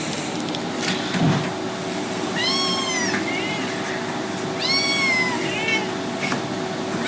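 Kittens mewing: three high-pitched mews, each rising then falling in pitch, the last one the longest, with short quieter chirps after the first two.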